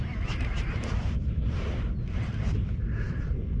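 Steady wind and water noise on open water, with a few faint clicks from the handling of a baitcasting reel.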